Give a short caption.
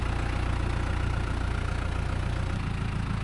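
An engine idling steadily.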